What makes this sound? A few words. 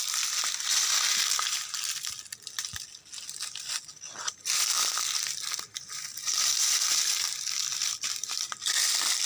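footsteps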